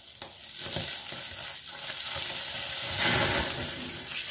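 Butter sizzling as it melts and heats in a steel ladle held over a gas burner. The sizzle grows about a second in and is loudest a little past the middle.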